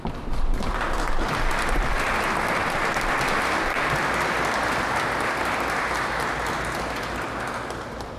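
Audience applauding, building up about a second in and fading out near the end: a welcome for the soloists as they walk on before the piece.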